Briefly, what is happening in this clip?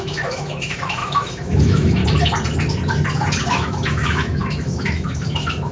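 Water sounds.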